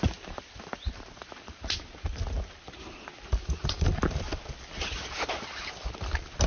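Slow footsteps on wet garden ground, a few separate sharp steps or knocks a second or two apart, the loudest about four seconds in, over a low handling rumble from the phone.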